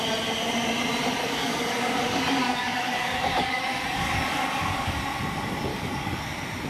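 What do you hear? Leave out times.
A train running past at close range.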